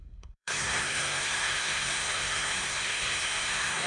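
Handheld hair dryer blowing with a steady, even rush of air. It starts abruptly about half a second in, after a moment of quiet.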